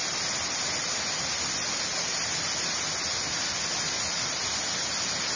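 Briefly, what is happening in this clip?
Waterfall in heavy flow, pouring over a rock ledge into a pool: a loud, steady rushing of falling water.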